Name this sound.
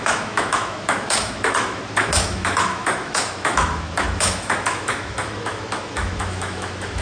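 table tennis ball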